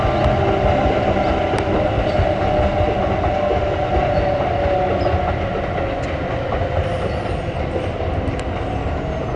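Kintetsu train running past at a distance, its rumble fading as it moves away. A steady whine slowly drops in pitch, and a few sharp clicks come through.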